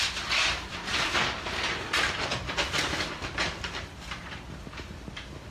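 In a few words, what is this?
paper rustling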